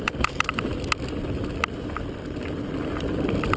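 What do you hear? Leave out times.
Mountain bike running fast down a dirt single track: a rapid, irregular clatter of the action camera banging on its chest mount over a steady rush of tyres on dirt.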